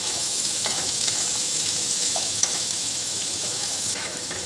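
Finely chopped onions sizzling in hot butter and oil in a nonstick pan, stirred with a steel spoon that scrapes the pan now and then. The sizzle eases slightly about four seconds in.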